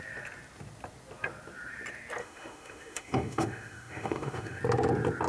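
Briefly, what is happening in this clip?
Small metallic clicks and clanks of a bolt being threaded by hand into the rear transverse link mount of a Datsun 260Z, with the steel link and its hardware knocking as they are handled.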